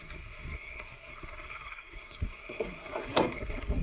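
Frogs trilling from the lakeshore in repeated pulsed calls, over irregular low thumping and sloshing from the paddle boat moving on the water.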